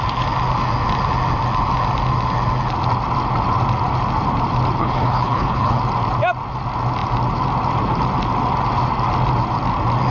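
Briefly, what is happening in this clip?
Steady rush of wind and road noise on a bicycle-mounted action camera's microphone while riding at about 30 km/h.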